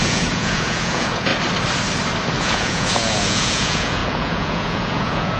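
Steady din of a steam-powered sawmill's machinery, with a loud hiss that drops away about four seconds in.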